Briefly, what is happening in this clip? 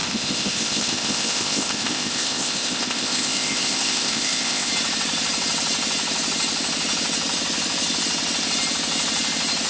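Sawmill bandsaw running steadily while its blade cuts through mahogany timber: an even mechanical drone with a fast regular pulse and a hiss from the cut.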